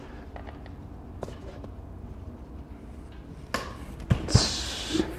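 Front wheel of a folding e-bike being fitted into its fork by hand: a few faint clicks, then a sharp click and two sharp metal knocks a little past the four-second mark, followed by a half-second scraping hiss.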